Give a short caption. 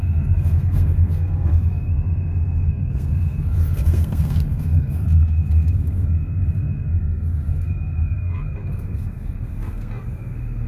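Low rumble of a car driving slowly, heard from inside the cabin.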